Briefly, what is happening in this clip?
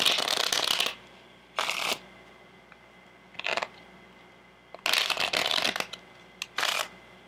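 A deck of playing cards being shuffled by hand in separate bursts.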